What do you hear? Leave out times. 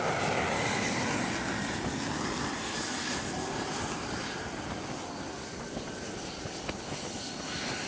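F-35C's single jet engine (Pratt & Whitney F135 turbofan) as the jet comes in to an arrested landing on a carrier deck.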